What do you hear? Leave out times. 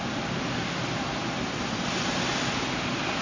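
Typhoon rain and wind: a loud, steady rush of downpour and gusting air that starts abruptly.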